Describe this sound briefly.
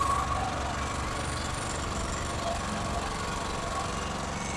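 Sumac Fireman 2.8 kVA generator's small single-cylinder petrol engine running steadily under its own power. It is very noisy, the noise a client complained of along with heavy fuel use.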